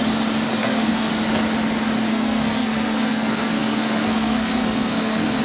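MIG welder in use on a small steel part: a steady hum under an even hiss, with a few sharp clicks.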